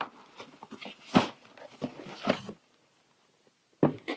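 Cardboard scraping and knocking as a boxed product is slid out of a corrugated shipping carton, then a sharper knock about three and a half seconds in as the box is set down on a wooden table.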